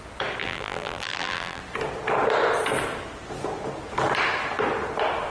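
Small wooden offcut blocks clacking against each other and knocking down onto a wooden workbench as they are picked up, set down and rummaged from a box, in irregular clusters of sharp knocks.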